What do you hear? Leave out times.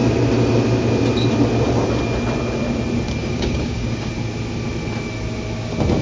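Seibu 2000 series electric train heard from inside the car while running: a steady rumble and hum of motors and wheels on the track.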